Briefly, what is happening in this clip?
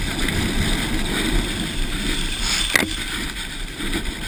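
Mountain bike rolling fast downhill over dry grass and dirt: a steady rushing of tyre and wind noise on the camera.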